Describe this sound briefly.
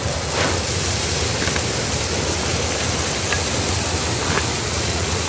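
Two red ground flares burning with a steady hiss.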